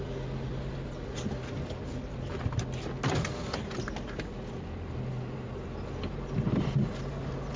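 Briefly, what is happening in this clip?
Car engine running, heard from inside the cabin as a steady low hum, with a few scattered knocks and clicks.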